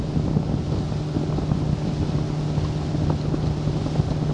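Small boat underway: a steady engine hum under wind buffeting the microphone and the rush of water. It cuts off abruptly to silence about four and a half seconds in.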